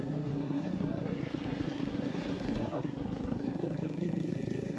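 KTM 450 four-stroke single-cylinder dirt bike engine running under the rider at riding speed. The engine note eases off about a second in and picks up again around three seconds in.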